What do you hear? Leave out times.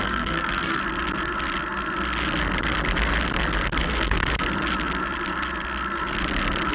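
Steady rush of wind buffeting the microphone of a camera moving at speed down a road, with a deep rumble, road noise and scattered small rattles and clicks from the mount.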